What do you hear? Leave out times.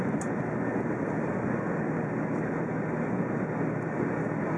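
Steady running noise of a Shinkansen bullet train at speed, heard inside the passenger car: an even rumble that holds level without breaks.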